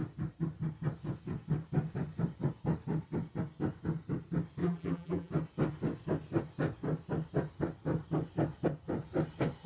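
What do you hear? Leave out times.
Small 0-4-0 industrial saddle-tank steam locomotive working.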